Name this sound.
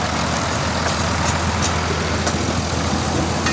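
steam locomotive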